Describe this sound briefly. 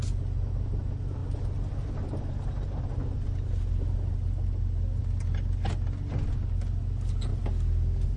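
A 1970 Chevrolet 2500 pickup driving, heard from inside the cab: a steady low engine drone whose note rises and falls a few times as the truck accelerates and eases off, with occasional faint clicks and rattles.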